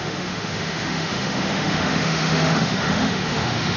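Street traffic: motor scooters and cars passing on the road in a steady engine hum that grows a little louder midway.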